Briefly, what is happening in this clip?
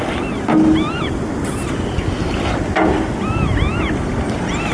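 A paddle knocking against the hull of a homemade bathtub boat on its strokes.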